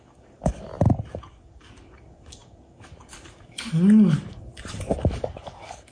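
Close mouth sounds of chewing and biting into escovitch fish with onions, with a few sharp clicks scattered through and a short hummed "mm" about four seconds in.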